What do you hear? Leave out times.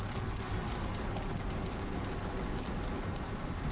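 Suzuki Jimny Sierra on the move: steady engine and road noise, with the engine note drifting up and down a few times.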